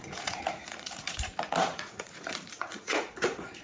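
Handling noises at a kitchen counter: light rustling with scattered small clicks and knocks, the sharpest a little under two seconds in and another about three seconds in.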